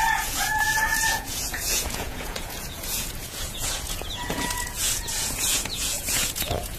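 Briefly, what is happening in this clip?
Chickens in the background.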